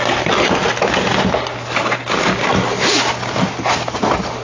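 Handling noise as refrigerant lines and a drain hose are worked through a wall hole: irregular light knocks and clicks with rustling, and a brief scrape about two and a half seconds in.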